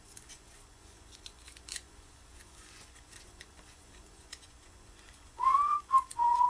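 A man whistling a short tune of a few gliding notes, starting about five seconds in. Before it there are only faint clicks of small plastic headphone parts being handled.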